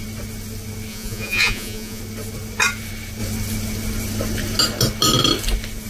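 A metal spoon clinking against dishes during a meal: a single clink about one and a half seconds in and another about two and a half seconds in, then a quick cluster of clinks and knocks near the end.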